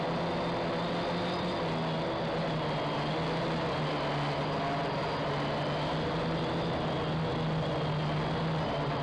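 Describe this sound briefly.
Quadcopter's electric motors and propellers heard from its own onboard camera: a loud, steady buzz whose pitch wavers slightly as the motors adjust to hold the aircraft in the air.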